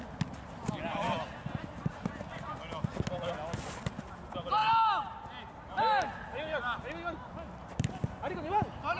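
Football players shouting and calling on the pitch, with several sharp knocks of the ball being kicked; the loudest shouts come a little past the middle.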